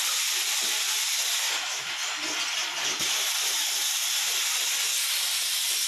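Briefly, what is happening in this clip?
Candle production line machinery running.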